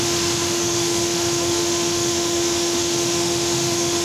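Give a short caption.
Biesse Rover C 6.50 CNC woodworking machining centre running, its router spindle cutting wood: a steady whine over a continuous rushing noise.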